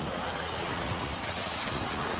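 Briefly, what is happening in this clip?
Skateboard wheels rolling and carving on a concrete bowl, a steady rolling rumble, with wind buffeting the microphone.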